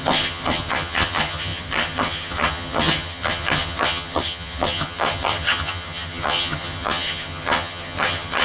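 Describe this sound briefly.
Chalk writing on a blackboard: irregular quick taps and short scratches as the letters and symbols go down, with a few duller knocks against the board.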